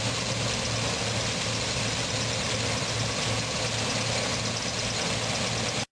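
John Deere C670 combine harvester running steadily under load as it cuts and threshes rapeseed: a constant low engine drone under a broad rushing hiss of machinery. The sound cuts off suddenly about five and a half seconds in.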